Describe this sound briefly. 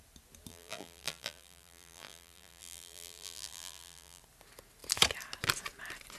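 Long fingernails tapping and scratching on stiff card packaging held close to the microphone, in irregular sharp clicks.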